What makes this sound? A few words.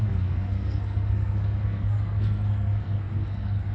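diesel locomotive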